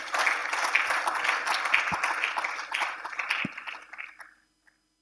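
Audience applauding, a dense patter of many hands clapping that dies away about four and a half seconds in.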